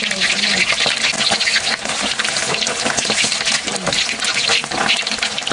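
A slab of pork deep-frying in very hot vegetable oil in a wok, the oil sizzling and crackling steadily around the meat.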